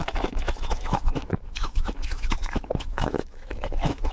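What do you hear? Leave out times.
Close-miked crunching, biting and chewing of frozen ice-cream discs. Dense, irregular crackles keep on throughout, with handling of the plastic mould tray as pieces are pressed out.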